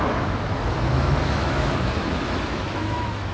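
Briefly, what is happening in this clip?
Road traffic noise.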